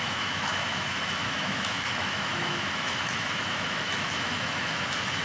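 Steady hiss of an open microphone with a faint high-pitched whine running through it, and light, irregular ticks of a stylus tapping on a writing tablet.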